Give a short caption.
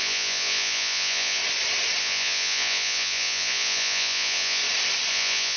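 Plasma cutter's arc cutting through 5 mm steel plate on a 110-volt supply at 35 amps.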